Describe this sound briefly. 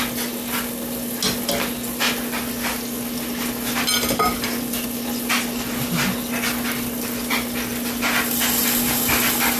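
Kielbasa sausages sizzling in a covered pan under a glass lid.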